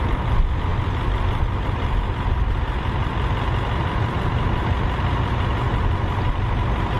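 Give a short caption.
Tractor engines running steadily as tractors drive past.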